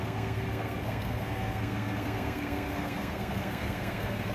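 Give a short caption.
John Deere tractor engine running steadily at low speed while it tows another tractor.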